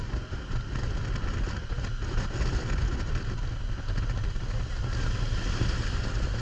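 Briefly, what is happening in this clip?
Moving vehicle on the road: a steady low rumble of engine and road noise, with wind buffeting the microphone and a few light knocks.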